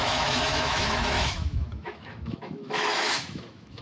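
Two bursts from a pneumatic air tool at the rear wheel hub, the first just over a second long, the second about half a second.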